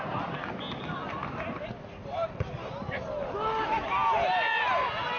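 Players and spectators shouting over one another during open play, with a single sharp thud of a football being kicked a little under halfway through; the shouting is loudest in the second half.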